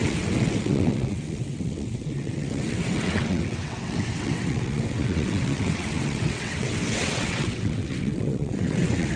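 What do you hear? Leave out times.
Heavy ocean surf breaking and washing in, a continuous rush that swells and eases with each wave, with wind buffeting the microphone.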